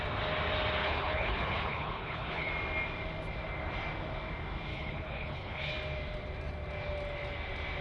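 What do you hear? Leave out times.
Airliner jet engines whining with a low rumble, the whine slowly falling in pitch.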